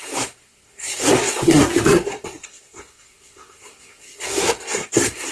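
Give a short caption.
Rubbing and rustling in three spells of quick scratchy strokes, with silence between them.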